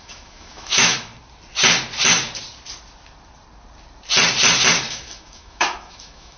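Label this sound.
knocks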